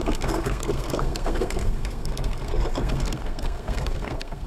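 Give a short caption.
Wheelchair rolling over rough, bumpy grass and a dirt path, its frame rattling and jolting continually over a low rumble.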